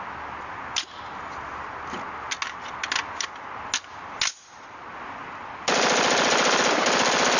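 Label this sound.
rifle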